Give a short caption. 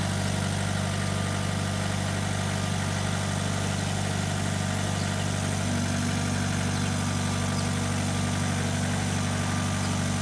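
Hyster H2.50XL diesel forklift engine running steadily while the triplex mast is hydraulically raised.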